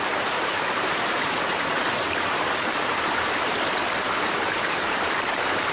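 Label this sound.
waterfall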